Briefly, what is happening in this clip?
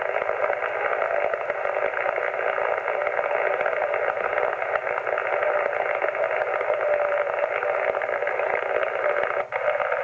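Steady hiss of band noise from a transceiver receiving upper sideband on 27.580 MHz, the 11-metre band, held to the narrow voice passband of the receiver.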